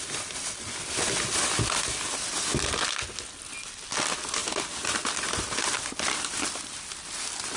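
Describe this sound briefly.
Plastic packaging crinkling and crackling as hands unwrap parts.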